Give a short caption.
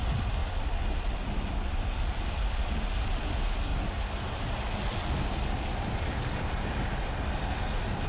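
Steady wind buffeting an action camera's microphone during a fast downhill run at about 45 to 60 km/h, mixed with the rolling noise of a speed trike's wheels on asphalt. A continuous, heavy rumble with no break.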